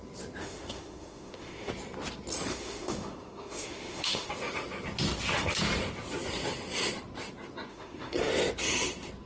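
A puppy's noisy breathing and nosing in short, irregular bursts as she plays, with some scuffling; the loudest bursts come about five and a half seconds in and twice near the end.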